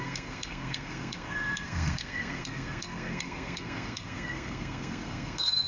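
Light, regular metallic ticks, about two to three a second, from the gear mechanism of a Newlong portable bag-closing sewing machine being worked by hand. Near the end comes a short, loud, high-pitched metallic ring.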